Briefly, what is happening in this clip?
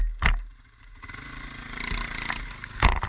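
Quad bike (ATV) running over rough ground, with frequent knocks and clatter.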